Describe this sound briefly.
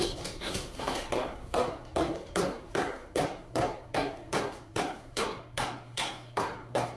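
Hand hammer striking an 18-gauge copper sheet dished over a steel ball stake.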